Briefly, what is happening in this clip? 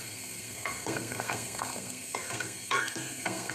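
A spoon stirring simmering tamarind gravy in a pan.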